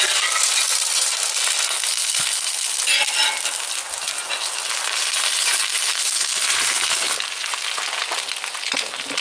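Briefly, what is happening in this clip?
Sausages and a fried egg sizzling on a hot flat-top griddle, a steady crackling fry.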